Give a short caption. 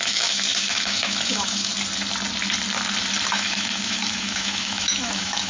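Chopped onions, ginger, chillies and tomatoes sizzling in hot oil in an iron kadai, stirred with a spoon that scrapes and clicks against the pan.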